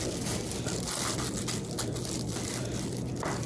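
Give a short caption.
Close-miked eating of a seafood boil: irregular small clicks and crackles of food being handled, bitten and chewed, over a steady low hum.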